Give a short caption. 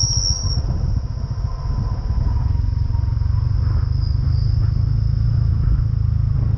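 Honda CB150R motorcycle's single-cylinder engine running with a steady low rumble, with a steady high insect chirring over it.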